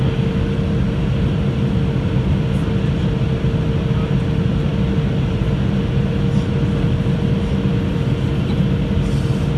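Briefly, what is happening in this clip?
Airbus A320 cabin noise heard from a seat over the wing: steady engine drone and airflow rumble.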